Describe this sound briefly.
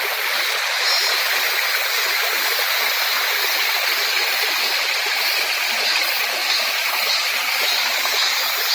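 Mountain stream water rushing steadily over rocks, with cicadas singing over it.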